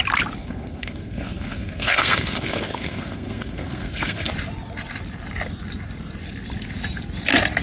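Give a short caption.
Shallow muddy water sloshing and splashing in irregular bursts as hands and a digging tool work through it, with quieter stretches between.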